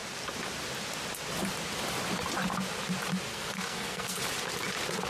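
Dry twigs, branches and leaf litter crackling and rustling under someone sliding and scrambling down a steep brushy slope: a dense run of small snaps and crunches.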